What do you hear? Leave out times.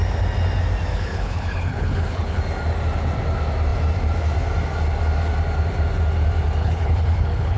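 Freight train of covered hoppers and gondolas rolling past close by: a steady low rumble with wheels squealing in high tones that slowly waver up and down.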